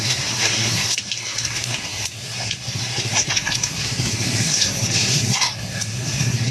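Boneless danggit frying in shallow hot oil in a metal wok: a steady sizzling hiss, with a metal slotted spatula clicking and scraping against the pan as the pieces are turned and lifted out. A loud, steady low mechanical hum runs underneath, louder than the frying.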